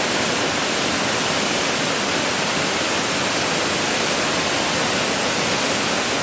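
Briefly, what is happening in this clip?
Steady rushing of a waterfall, Nunobiki Falls, with water pouring down in a dense, even roar.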